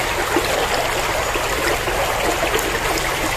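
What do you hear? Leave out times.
River water running steadily, a continuous even rush with no breaks.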